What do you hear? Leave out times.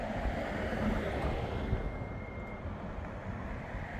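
Bombardier Flexity 2 tram standing at a stop with its onboard equipment running, heard under steady wind on the microphone and road traffic.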